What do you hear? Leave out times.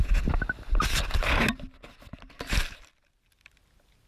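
Handling noise of a camera being carried and set down in grass.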